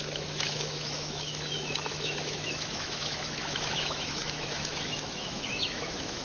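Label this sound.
water splashing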